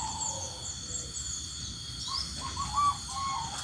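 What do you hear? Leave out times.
Caged perkutut (zebra dove) cooing.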